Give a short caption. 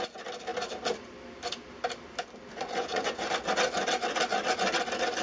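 A hand tool scraping rust off the rusted-out top of a metal electrical box: rapid back-and-forth scraping strokes in spells, with short pauses between.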